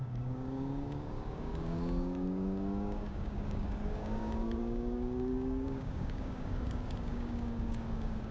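Kawasaki Z900's inline-four engine accelerating, revs climbing in two rising pulls with a break between them about three seconds in, then holding steady at speed, with heavy wind noise.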